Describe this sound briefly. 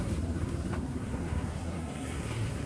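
Wind buffeting the microphone, a steady low rumble.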